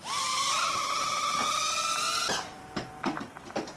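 Cheerson CX-10 nano quadcopter's tiny motors and propellers spinning up with a high whine on a hand launch, pitch gliding up at the start, running for about two and a half seconds and then cutting off suddenly. A few light clicks and taps follow.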